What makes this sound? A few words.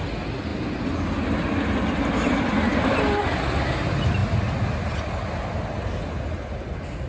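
roller coaster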